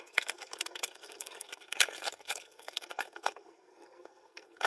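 A taped cardboard parcel being pulled open by hand: an irregular run of crackles, rips and scrapes as the packing tape and a cardboard flap give way, easing off briefly a little before the end.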